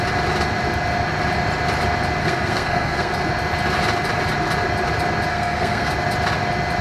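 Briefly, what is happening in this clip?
Diesel locomotive running at speed, picked up on the locomotive itself: a steady mix of engine noise, wind rush and a constant high whine, with scattered faint clicks from the wheels on the rails.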